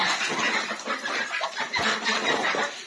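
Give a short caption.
A flock of backyard chickens and Muscovy ducks clucking and calling, many short overlapping calls at once.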